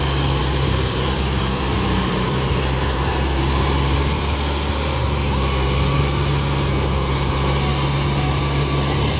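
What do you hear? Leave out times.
Yanmar tractor's diesel engine running steadily under load as it pulls a rotary tiller through mud.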